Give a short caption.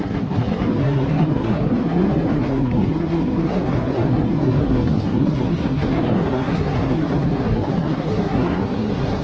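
Loud, steady wind buffeting a head- or chest-mounted camera's microphone while a snowboard slides and carves over packed snow at speed.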